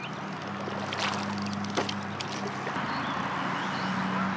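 Shallow river current flowing steadily, with a low steady hum underneath and a couple of sharp ticks about one and two seconds in.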